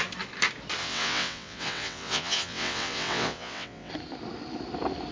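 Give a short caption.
A plastic bag rustling and crinkling as camping gear is pulled from a canvas storage bag, with a few sharp clicks and knocks of items being handled.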